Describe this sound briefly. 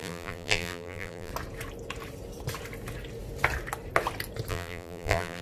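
A wooden spatula stirring chopped chayote and bottle gourd through coconut milk in a metal wok: wet stirring broken by irregular knocks and scrapes of the spatula against the pan, with a faint steady hum underneath.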